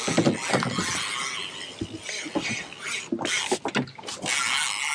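Fishing reel's clicker and drag letting out line as a hooked fish runs: a steady rasping buzz, with a few knocks over it.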